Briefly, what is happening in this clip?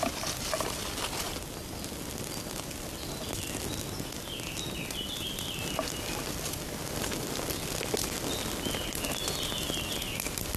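Scattered small clicks and taps.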